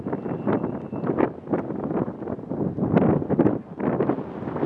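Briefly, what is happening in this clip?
Wind buffeting the camera's microphone: a loud, irregular rumble that rises and falls in gusts, with brief lulls.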